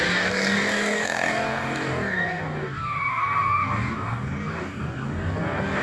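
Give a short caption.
Ford Mustang spinning donuts.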